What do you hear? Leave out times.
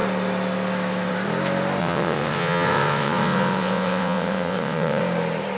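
Ferrari F430's V8 exhaust settling from a rev into a steady idle.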